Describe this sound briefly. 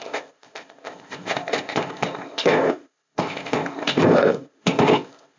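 Glass marbles rolling along cardboard tracks of a marble run, with many quick clicks and knocks as they strike the track walls, parts and each other.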